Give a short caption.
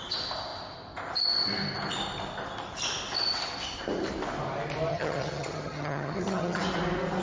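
Table tennis rallies: the plastic ball clicking sharply off rubber rackets and the table top, in quick exchanges broken by short pauses between points.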